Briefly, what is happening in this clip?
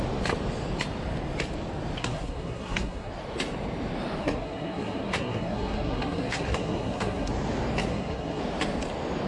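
Wind buffeting the microphone in a steady low rumble.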